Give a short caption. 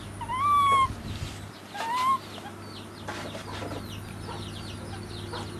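Baby macaques giving short, high squeaky calls.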